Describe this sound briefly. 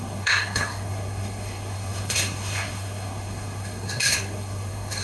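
Glass clip-top jar and glass mixing bowl clinking as flour is poured from the jar into the bowl.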